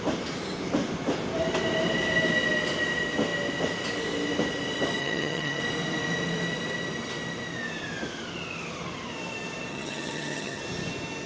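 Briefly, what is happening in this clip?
Metro-North electric commuter train pulling into the station.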